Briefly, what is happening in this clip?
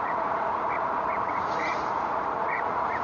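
Short bird calls over a steady background hiss.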